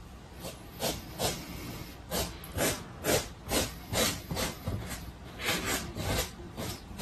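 Wet paintbrush dabbing and rubbing paint into a carved styrofoam cliff face: soft, scratchy brush strokes, about two a second.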